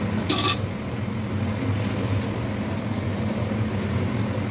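Steady low mechanical hum, with a brief clink of metal utensils about half a second in.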